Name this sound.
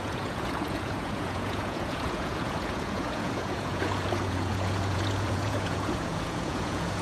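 river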